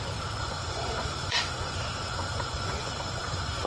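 Low steady hiss from a pan of mussels and cream on the heat, with one sharp click about one and a half seconds in and a smaller tick near the end.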